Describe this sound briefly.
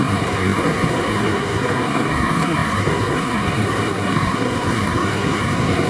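Jet Provost Mk5's Rolls-Royce Viper turbojet and the airflow over the canopy, heard from inside the cockpit in aerobatic flight.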